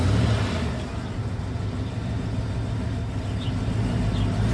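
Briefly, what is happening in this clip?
A car door shuts with a knock.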